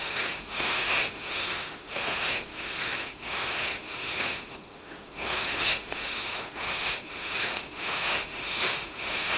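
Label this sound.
hand saw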